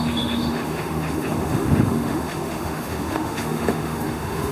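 Ducks and ducklings calling: a rapid, even run of short, high peeps, about five a second, that fade out after about three seconds. There is a low thump about two seconds in.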